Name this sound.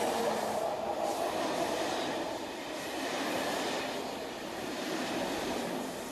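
train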